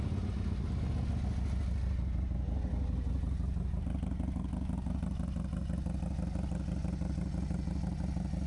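Harley-Davidson Low Rider ST's Milwaukee-Eight 117 V-twin idling steadily through a two-into-one exhaust, freshly started, with a nice bark.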